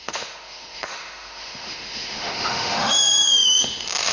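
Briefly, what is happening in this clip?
Fireworks going off.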